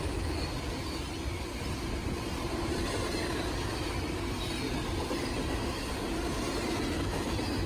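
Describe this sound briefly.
Double-stack intermodal train's well cars rolling past at close range: a steady rumble and clatter of steel wheels on the rail.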